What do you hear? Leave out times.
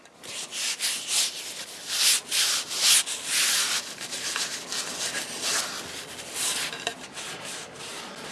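A cloth rag wet with acetone rubbed briskly back and forth along a hickory axe handle, stripping off its factory finish, in runs of quick, rough strokes.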